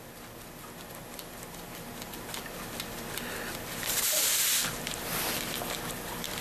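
Multi-tool blades cutting through the plastic housing of an EpiPen auto-injector: faint snipping and handling ticks, with one short, louder burst of cutting noise a little past halfway.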